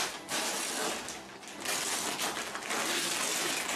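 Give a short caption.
Wrapping paper being torn off a present by hand, with repeated ripping and crumpling.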